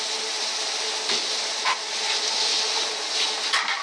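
Motor-driven truck-loading belt conveyor running steadily with heavy sacks of cotton seed cake on the belt, with three sharp knocks along the way.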